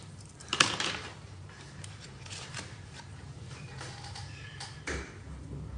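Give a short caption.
Colouring supplies being handled.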